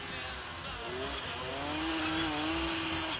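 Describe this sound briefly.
Two-stroke engine of a brush saw (clearing saw) revving up and dropping back again and again as it cuts through young trees.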